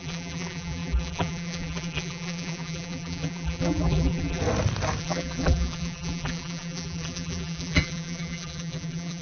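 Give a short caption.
Egg omelette with onion and tomato sizzling in a frying pan, with a metal spatula scraping and clicking against the pan.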